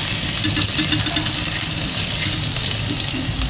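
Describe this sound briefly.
Coarsely chopped garlic sizzling in hot oil in a metal kadai, stirred with a silicone spatula that scrapes and taps the pan, with scattered crackles through a steady hiss.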